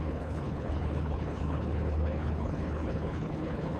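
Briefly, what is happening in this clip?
Roosevelt Island Tramway cabin travelling along its cables, heard from inside the cabin: a steady low mechanical hum and rumble.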